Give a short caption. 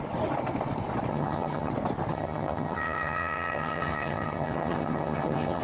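A passenger train coach running, heard from its open doorway: a steady rumble and rattle with wheels clicking over rail joints and points, and wind noise.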